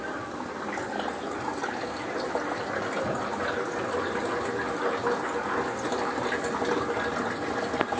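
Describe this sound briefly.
Tomato rice simmering in a metal pot on a gas stove, bubbling with a steady run of small pops and crackles.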